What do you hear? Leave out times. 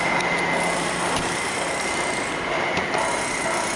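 Steady city street noise.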